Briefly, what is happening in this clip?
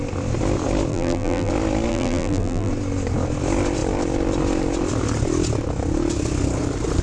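Honda 400EX quad's single-cylinder four-stroke engine running under load while riding, its pitch rising and falling as the throttle is worked.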